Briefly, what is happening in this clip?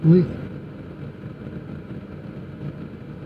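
Steady low hum of a vehicle engine idling, heard from inside the cab.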